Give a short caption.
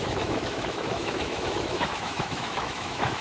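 Continuous running noise of a moving passenger train heard from inside its luggage van with the door open: wheels on the rails and the van rattling.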